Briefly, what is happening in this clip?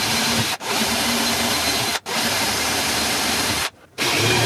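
Bosch cordless drill boring into plywood through a 3D-printed template, faint and steady, broken by four brief drops to silence.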